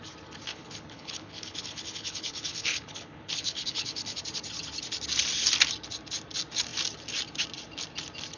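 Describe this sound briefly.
Hands rubbing back and forth over a translucent paper sheet pressed onto a crinkled, gesso-coated paper page: a papery scratching rustle in quick strokes.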